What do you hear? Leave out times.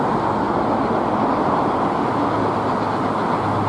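A steam locomotive approaching along the line over steady background noise.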